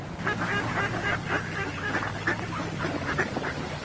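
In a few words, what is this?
duck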